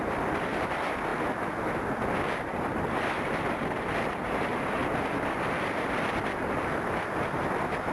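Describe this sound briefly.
Strong wind buffeting the microphone over the rush of rough sea and foaming wake along a catamaran's hulls: a steady, loud rushing noise.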